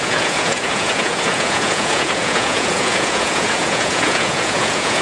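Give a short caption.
Heavy rain falling on a clay-tile roof, a dense steady hiss without a break.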